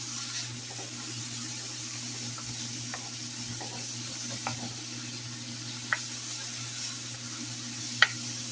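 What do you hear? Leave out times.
Beef steak pieces sizzling in butter in a frying pan, stirred and turned with a wooden spoon that scrapes and taps the pan now and then.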